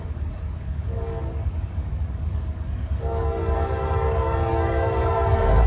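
Norfolk Southern diesel locomotive's air horn blowing for a grade crossing: a short blast about a second in, then a long blast from about three seconds in until near the end. Under it is the low rumble of the approaching locomotive, growing louder.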